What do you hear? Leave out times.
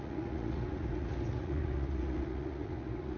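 Interior noise of a London double-decker bus under way: the engine's steady hum, with a low rumble that comes and goes as it drives along.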